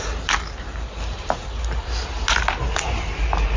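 A few light, irregular clicks and taps over a low rumble that grows louder near the end.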